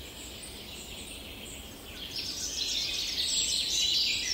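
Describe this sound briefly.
A dense chorus of many small birds chirping at once, rising and falling in density, over a low steady rumble of outdoor ambience.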